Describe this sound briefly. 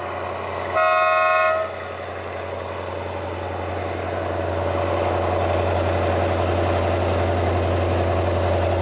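TCDD DE24000-class diesel-electric locomotive's engine running with a steady heavy drone, while its multi-tone air horn sounds several times.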